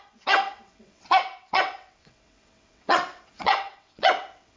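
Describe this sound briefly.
Shih Tzu puppy barking at its own reflection in a mirror.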